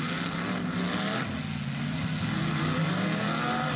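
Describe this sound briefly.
Full-size demolition derby cars' engines revving hard, over and over, the pitch climbing and falling as the throttle is floored and let off, with several cars running at once.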